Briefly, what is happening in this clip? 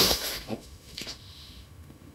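A pug snorting through its nose while sniffing.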